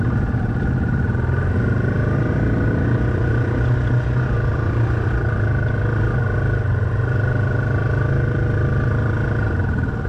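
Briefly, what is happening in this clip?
Dual-sport motorcycle engine running at low trail speed, steady and close.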